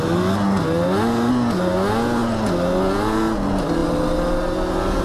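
Yamaha Raptor 700 quad's single-cylinder four-stroke engine pulling under throttle. Its pitch climbs and drops back three times as it shifts up through the gears, then runs nearly steady at speed near the end.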